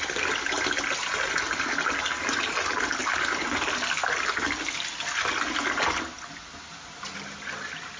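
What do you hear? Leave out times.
Kitchen tap running into a pot of soaked chickpeas in a stainless steel sink while hands rub and swish them, rinsing off the loosened chickpea skins.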